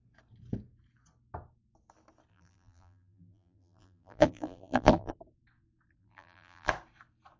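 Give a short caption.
Plastic film being torn and peeled off a foam tray of raw pork chops, crackling and crinkling in irregular bursts.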